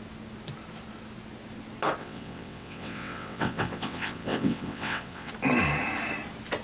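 A single sharp click about one and a half seconds in, then crisp crackling and rustling as fingers pick at and pull on a piece of crispy fried chicken on a paper plate. A faint steady hum runs underneath.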